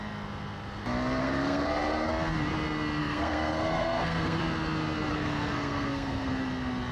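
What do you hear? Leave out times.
KTM Duke 390's single-cylinder engine under way, accelerating through the gears: the engine note climbs, drops back at each upshift, and climbs again several times. Wind and road noise rush steadily underneath.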